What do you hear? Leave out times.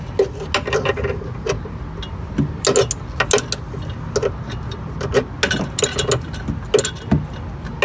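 Irregular small metallic clicks and clinks from hands working cable terminals on a classic Fiat 500's old voltage regulator.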